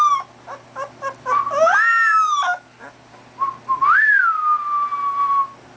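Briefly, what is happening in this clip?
Young puppy whining and howling in high, whistle-like tones.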